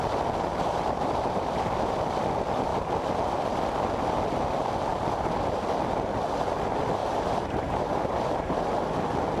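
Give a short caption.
Race car's V8 engine and road noise heard from inside the car's cabin, a loud steady din.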